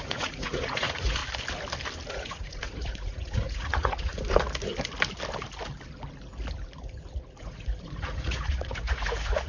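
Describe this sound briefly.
Saint Bernard wading in a shallow rocky stream: water sloshing and splashing around its legs over the stream's trickle, with a few sharp clicks.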